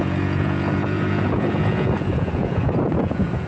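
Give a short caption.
Small single-cylinder motorcycle engine running steadily at cruising speed, heard from the bike being ridden, with wind rushing over the microphone and a few short sharp knocks.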